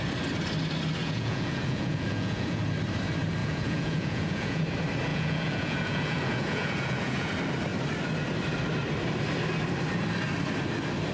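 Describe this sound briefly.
Freight train of hopper cars rolling past, a steady rumble of steel wheels on the rails, with a faint high wheel squeal that rises and falls.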